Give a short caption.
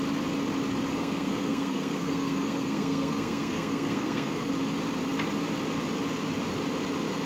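JCB backhoe loader's diesel engine running at a steady speed, a constant hum that neither revs up nor drops, while the backhoe arm digs soil.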